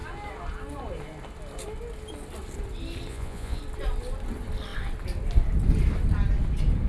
Jukui Road, Shanghai - Through the old streets
Through the old streets and communities, Walking through the Street, Traffic Sound, Walking through the market, Walking inside the old neighborhoods, Binaural recording, Zoom H6+ Soundman OKM II